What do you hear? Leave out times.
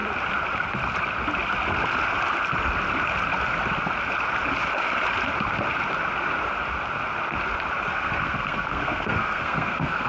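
River water rushing and lapping around a bamboo raft as it is poled downstream, a steady wash with a few faint knocks scattered through it.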